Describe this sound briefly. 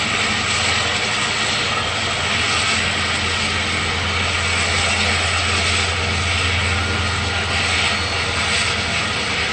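Kvaerner Fjellstrand Flying Cat 40 catamaran ferry's engines and waterjets powering up to leave the pier.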